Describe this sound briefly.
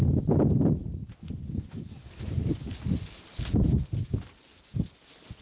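Wind from a strong storm hitting the microphone in irregular loud low gusts.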